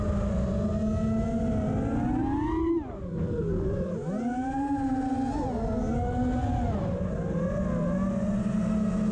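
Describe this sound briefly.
FPV quadcopter's four brushless motors heard from on board: a steady whine whose pitch rises and falls with the throttle, over rushing air.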